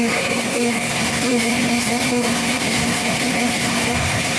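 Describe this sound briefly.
Random orbital sander running steadily on a car fender, a steady hum with a higher whine above it.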